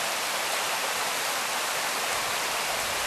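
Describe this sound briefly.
Rushing water of a small rocky stream running over rapids and stones, a steady hiss.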